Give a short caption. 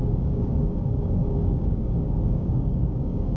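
Steady cabin noise inside an Airbus A319 on approach: a loud, even rumble of the engines and airflow, with a few steady hums riding on it.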